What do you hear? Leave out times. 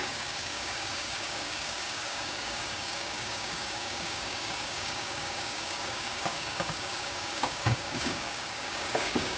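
Chicken and vegetables sizzling in sauce in a frying pan while a wooden spatula stirs and scrapes through them, with a few sharper knocks of the spatula against the pan.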